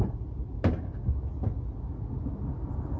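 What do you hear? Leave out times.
Hands handling an electrical wire and a small plastic connector: a few sharp clicks and knocks over a low rumble.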